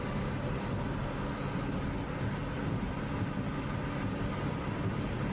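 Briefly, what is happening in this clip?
Steady engine drone and tyre and road noise inside a vehicle cruising at highway speed, an even, unbroken hum.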